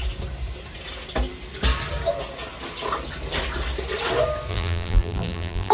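Pot of water with cassava pieces bubbling on the stove, a steady watery hiss with faint crackles, and one sharp knock about five and a half seconds in.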